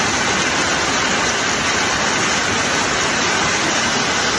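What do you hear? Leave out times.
Steady rushing of a muddy flash-flood torrent pouring through a street and channel.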